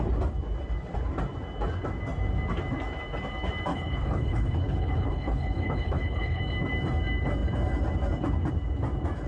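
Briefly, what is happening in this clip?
Narrow-gauge steam train running along its track, heard from an open carriage: a steady low rumble with a run of rail clicks.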